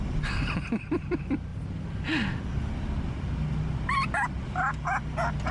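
African grey parrot vocalizing inside a moving car: a few low sliding notes about half a second in, a falling call a little later, then a quick string of about six short calls around three and a half seconds in, over the steady low rumble of the car on the road.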